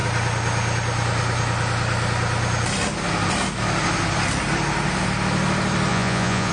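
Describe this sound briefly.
Deutz three-cylinder diesel engine running steadily, its low pitch stepping up and down a few times as the engine speed changes, with a few short knocks.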